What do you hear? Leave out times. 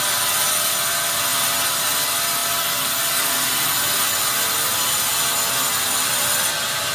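Vertical band saw at a sawmill cutting lengthwise through a large, hard pine log: a steady sawing noise with the mill's machinery running underneath.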